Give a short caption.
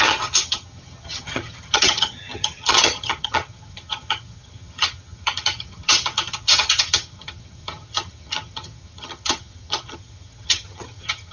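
Irregular clicks and metallic clinks of a socket ratchet and wrench tightening 10 mm bolts on a steel welding cart, some clicks coming in quick runs.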